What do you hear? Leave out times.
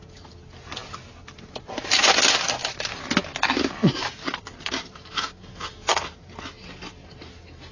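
Crisp crunching and cracking of a giant fortune cookie being bitten and chewed. Scattered snaps.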